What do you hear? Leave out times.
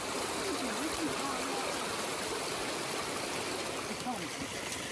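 Hikers on a forest trail: footsteps and clicking trekking poles with faint voices.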